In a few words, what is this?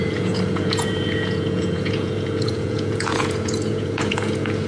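fork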